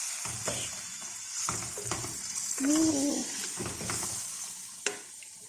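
Chicken pieces and onion frying in hot oil in a wok, sizzling, while a wooden spatula stirs them, scraping and knocking against the pan. The sizzle grows quieter toward the end, and there is one sharp tap of the spatula on the pan just past four and a half seconds in.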